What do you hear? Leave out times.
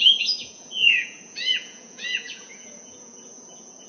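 Small songbirds chirping and singing in quick repeated notes, with a high, steady buzz behind them for much of the time.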